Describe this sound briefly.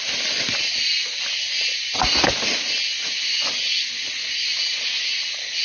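Outdoor background.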